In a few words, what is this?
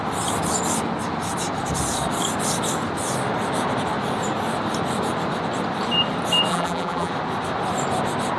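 charcoal drawing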